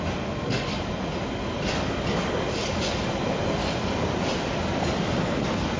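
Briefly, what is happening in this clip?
Freight train of high-sided aggregates wagons rolling away along the track.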